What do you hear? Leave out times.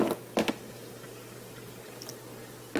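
Hard plastic Littlest Pet Shop figurine tapped and hopped across a plastic tray lid.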